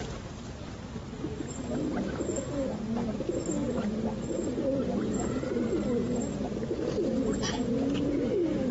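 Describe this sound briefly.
Doves cooing softly and continuously, in short low repeated notes.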